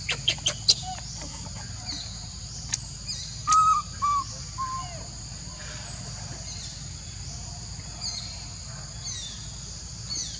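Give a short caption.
Birds calling outdoors: many short falling chirps repeat over a steady high buzz.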